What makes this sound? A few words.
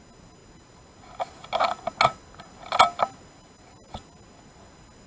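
clicks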